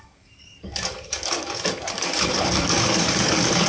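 Domestic sewing machine stitching through cotton fabric: after about a second of quiet and a few clicks, it picks up speed and runs steadily.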